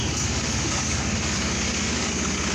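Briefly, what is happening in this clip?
Steady background noise with a low hum underneath.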